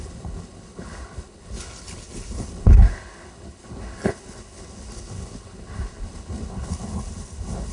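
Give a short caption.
Hands rubbing and smoothing a sheet of fondant over a cake: soft, faint rubbing and rustling.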